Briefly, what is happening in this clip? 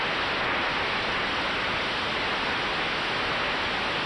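Loud, steady wind rush over the onboard camera of an E-flite P-47D Razorback RC warbird in flight. A faint steady whine from its electric brushless motor and propeller sits beneath it.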